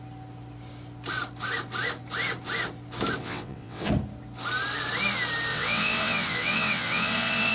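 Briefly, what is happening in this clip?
Cordless drill driving a screw into drywall to open a hole for a wall anchor: a string of short trigger pulses.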